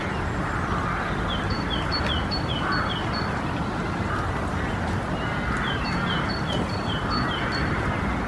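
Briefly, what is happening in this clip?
Birdsong.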